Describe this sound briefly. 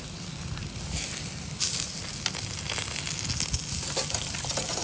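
Marinated meat sizzling on the wire mesh of a small charcoal grill, with sharp clicks of metal tongs as the pieces are turned.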